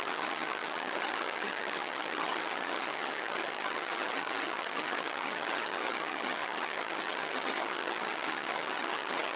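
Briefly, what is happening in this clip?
Shallow rocky stream babbling over stones: a steady, unbroken rush of running water.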